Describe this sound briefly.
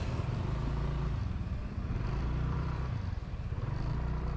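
Motorbike engine running as the bike pulls away and rides along, its pitch shifting up and down a few times, under a steady rush of wind noise on the microphone.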